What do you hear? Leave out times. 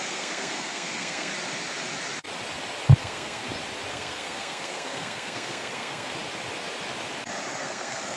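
Steady rushing of water.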